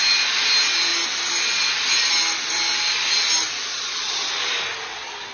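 Angle grinder with an abrasive disc grinding a slight land onto the beveled edge of a 3/8-inch steel plate. About three seconds in it is switched off and spins down, its whine falling as it slows.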